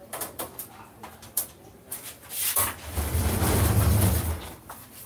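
A few light clicks, then a knock and about a second and a half of low rumbling as a heavy Canon iR3300 photocopier is shifted across the floor.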